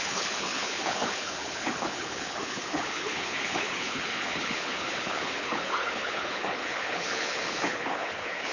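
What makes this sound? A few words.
steam locomotive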